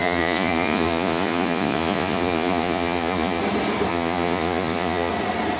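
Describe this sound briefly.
Primus commercial front-load washing machine ramping up its drum speed.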